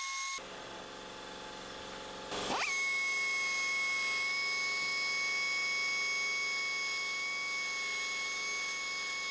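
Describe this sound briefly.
Die grinder with a long-shank burr, grinding a clearance notch into a Harley M8's big-bore cylinder on the bike.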